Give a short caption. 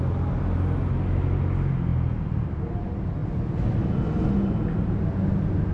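Motor scooter running through city traffic, its engine under a steady wash of road and traffic noise.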